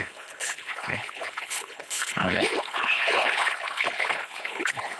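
Water splashing and dripping beside a wooden boat as a string of speared river fish is lifted out of the water, with a few short sharp knocks.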